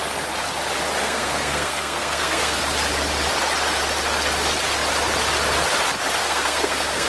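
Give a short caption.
Water rushing and splashing along a moving boat's hull, with wind.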